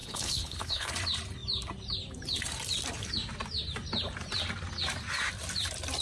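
A bird chirping over and over: short high falling chirps, about three a second.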